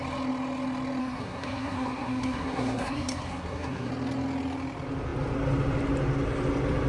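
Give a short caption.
New Holland TD 5.90 tractor's diesel engine running while driving, heard from inside the closed cab.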